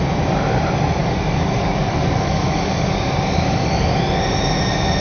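Haas ST-10 CNC lathe running with its spindle turning, a steady low hum under a steady mid-pitched tone. About three seconds in, a high whine rises and levels off after about a second and a half as the spindle speeds up in constant surface speed mode.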